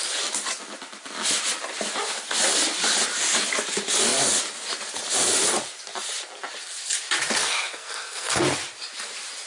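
Cardboard boxes scraping and rustling against each other as an inner product box is slid out of its shipping carton, with one sharp thump a little before the end.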